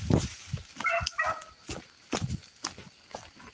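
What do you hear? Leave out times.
A pack of rabbit hounds baying in a ragged chorus, the sign of dogs running a rabbit's trail.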